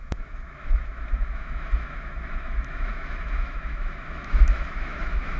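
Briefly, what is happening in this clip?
Downhill mountain bike descending a rough gravel track, heard as wind rushing on a helmet-mounted camera's microphone with the low rumble of tyres and frame over the stones.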